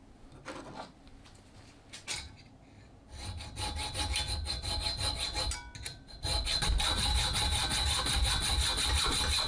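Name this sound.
saw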